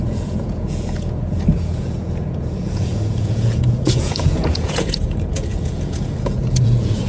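Steady low rumble of engine and road noise inside a moving car's cabin. A few brief knocks and clicks come about halfway and again near the end as the phone doing the filming is jostled in its makeshift spot.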